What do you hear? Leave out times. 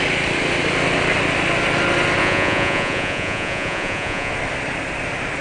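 Automatic scooter being ridden in traffic.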